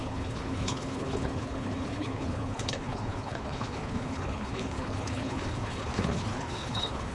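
Steady running din of a commercial kitchen, with a low hum under it and scattered light clicks and knocks from work at the stations.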